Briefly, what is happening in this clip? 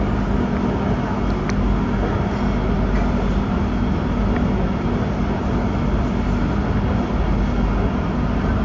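MRT Blue Line metro train running on its elevated track, heard from inside the carriage: a steady rumble with a constant low hum and a few faint clicks.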